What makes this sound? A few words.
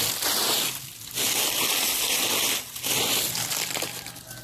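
crunching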